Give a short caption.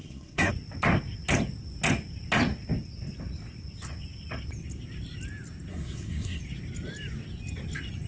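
Rural outdoor ambience.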